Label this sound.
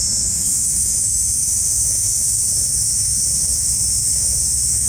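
cat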